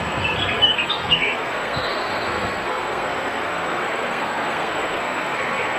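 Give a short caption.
Wild songbirds calling in short, scattered chirps.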